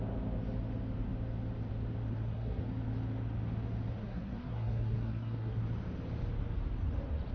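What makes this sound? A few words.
engine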